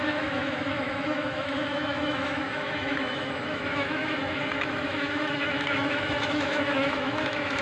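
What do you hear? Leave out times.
A small cluster of queenless honeybees buzzing close up in a steady, dense hum as they are coaxed from a rock crevice into a plastic jar.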